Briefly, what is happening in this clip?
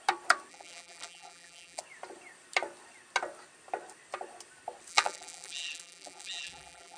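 Wooden spoon stirring thick cheese sauce in a small enamel saucepan: irregular clicks and scrapes as the spoon knocks against the pan's sides and bottom.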